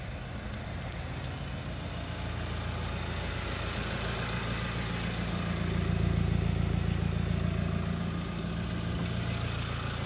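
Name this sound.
telehandler engine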